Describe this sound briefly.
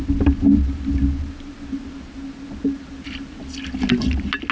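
Water sloshing against a GoPro's dome housing held at the waterline.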